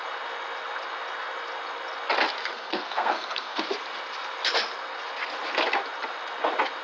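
A small monkey climbing and moving about inside a wire-mesh cage, making a run of light, irregular clicks, knocks and rattles from about two seconds in until near the end, over a steady hiss.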